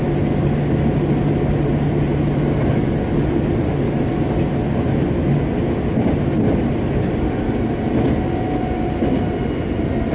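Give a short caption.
Hankyu 7000 series electric commuter train running at speed, heard from inside the car.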